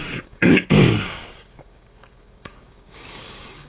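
A man clearing his throat, two short rasping bursts about a second in that trail off. Later, a couple of faint clicks.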